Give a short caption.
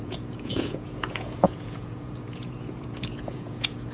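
A person chewing a buffalo-seasoned chicken and mac and cheese meal close to the microphone: soft mouth clicks and smacks scattered throughout, with a few short louder hissing sounds, over a faint steady hum.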